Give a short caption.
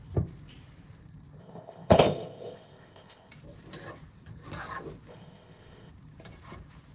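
A plastic slotted utensil stirring and scraping cooked rice in a metal cooking pot, with a few sharp knocks of the utensil against the pot.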